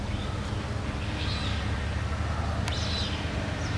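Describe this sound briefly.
Small birds chirping at intervals over a steady low rumble.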